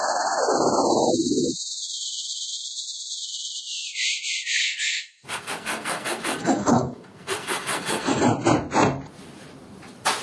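Sped-up rug washing: a steady hiss over the first half, then a quick run of rubber squeegee strokes scraping soapy water off a wet rug, a few strokes a second. Two sharp clicks follow near the end.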